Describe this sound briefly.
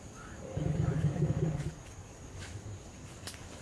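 Steady high-pitched drone of insects.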